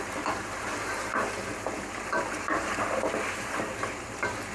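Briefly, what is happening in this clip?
Wooden spatula stirring and turning chunks of beef in a coated pot, with irregular scrapes and knocks against the pan. Under them is a faint steady sizzle of the meat frying in its spiced oil and the little water it has released.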